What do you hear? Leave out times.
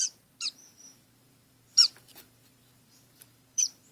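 Small caged finches, orange-cheeked waxbills and a society finch, giving short, high chirps at irregular intervals, with brief clicks and rustles from hopping and wing flutters in the cage.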